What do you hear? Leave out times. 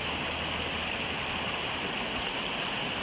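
River water rushing steadily over and around boulders in shallow rapids.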